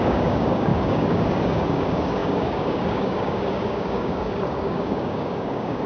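City street traffic: the noise of a passing vehicle fading steadily as it moves away, over a steady background rush.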